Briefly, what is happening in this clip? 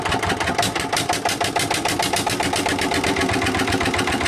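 Petter AVA1 single-cylinder air-cooled diesel stationary engine running with a fast, even beat. A few times its beat grows louder and its pitch dips briefly before steadying again.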